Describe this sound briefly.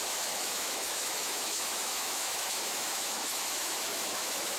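Ground-level fireworks going off without a break: a steady, loud, hissing roar with no separate bangs standing out.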